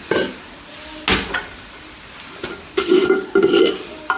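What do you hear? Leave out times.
A metal spoon clinking and scraping against an aluminium pressure-cooker pot as spices are spooned in. It comes as a series of separate knocks and short scrapes, with gaps between them.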